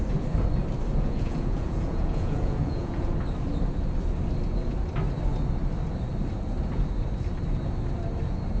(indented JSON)
{
  "title": "Montreal: Berri-UQAM metro (cello) - Berri-UQAM metro (cello)",
  "date": "2008-10-09 11:09:00",
  "description": "equipment used: M-Audio MicroTrack II\ncello in Berri-UQAM metro tunnel",
  "latitude": "45.51",
  "longitude": "-73.56",
  "altitude": "27",
  "timezone": "America/Montreal"
}